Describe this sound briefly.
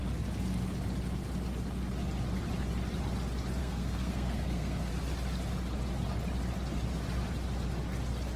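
Water splashing and trickling steadily from the many outlets of a Matec filter press's plate stack as filtrate discharges during a press cycle, over a steady low hum.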